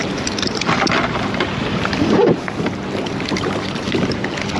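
Water lapping and splashing against a small plastic fishing kayak, with scattered knocks and clicks from handling rod and line. The loudest of them comes about two and a half seconds in.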